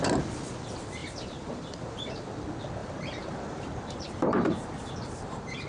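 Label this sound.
bar clamp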